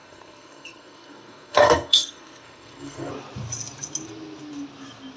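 Two sharp metallic clinks about one and a half seconds in, a steel spoon knocking against a steel vessel while crushed peanut is scooped into the mixing bowl, then faint handling sounds.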